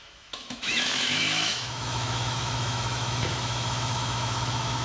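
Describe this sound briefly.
A few short noisy bursts.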